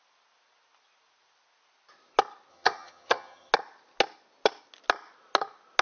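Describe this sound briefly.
Hand-forged T-shaped axe with a steel bit hewing a split ash plank.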